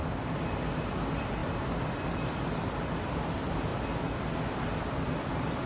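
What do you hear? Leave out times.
Steady, loud running noise of a Bobst DRO rotary die-cutter line and its Emepi palletizer handling corrugated board.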